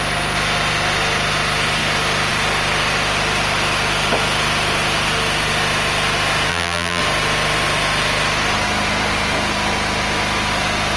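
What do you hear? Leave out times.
Diesel engine of a heavy multi-axle hydraulic transporter running steadily, with a constant hiss, as the vehicle moves slowly.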